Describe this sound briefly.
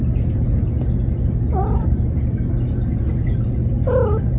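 Calico cat meowing.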